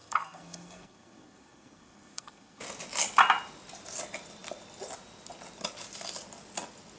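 A small kitchen knife cutting and prying the tops and seeds out of raw red peppers: scattered soft crunches and clicks, with pepper pieces dropped into a glass bowl, the loudest knock about three and a half seconds in.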